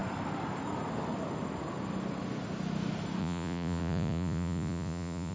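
Steady rushing background noise with a low drone that comes in about one and a half seconds in and eases off near the end.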